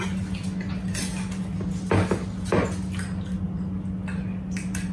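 Forks clinking and scraping on dinner plates during a meal, with two louder knocks about two seconds in, over a steady low hum.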